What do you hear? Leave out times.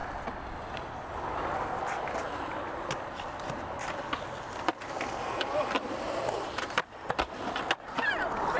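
Skateboard wheels rolling steadily over concrete, with sharp clacks now and then from tails popping and boards landing.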